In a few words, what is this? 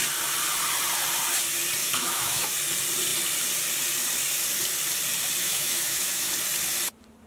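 water tap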